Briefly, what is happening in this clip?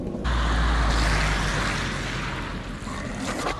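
Stunt scooter wheels rolling on wet asphalt with scattered knocks and clatters.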